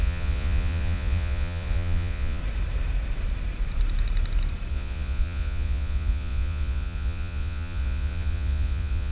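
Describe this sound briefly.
Motorcycle engine running under way with wind rushing over the camera microphone, dominated by a steady low rumble.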